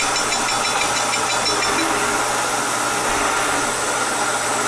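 Kearney & Trecker horizontal milling machine running with its saw blade cutting through a Mopar water neck. Rapid ticking, about six a second, during the first two seconds as the blade finishes the cut, then the mill runs on steadily with the blade spinning clear of the part.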